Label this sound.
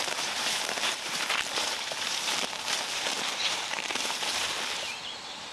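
rustling plants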